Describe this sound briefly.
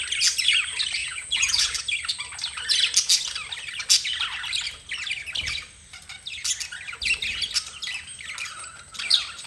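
Several budgerigars chattering: a dense, unbroken run of quick chirps, warbles and squawks.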